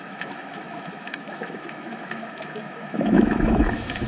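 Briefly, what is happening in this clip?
Scuba regulator breathing recorded underwater: three long rushes of exhaled bubbles.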